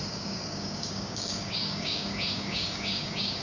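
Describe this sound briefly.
Scattered sharp metallic clicks and taps as kittens paw and climb on a metal scaffold frame, over a steady high-pitched drone.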